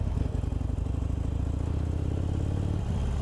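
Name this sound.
motorcycle engine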